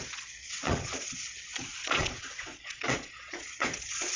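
A long pole jabbed into a volcanic sand-and-rock cliff face, giving a sharp knock about once a second. Small stones and sand patter down between the knocks, with a hiss of running sand near the end.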